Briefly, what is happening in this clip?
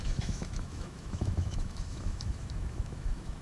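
Wind buffeting the microphone while a hooked bass is reeled in on a baitcasting reel and landed.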